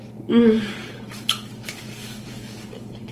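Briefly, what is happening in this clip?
Mouth sounds of someone eating saucy seafood.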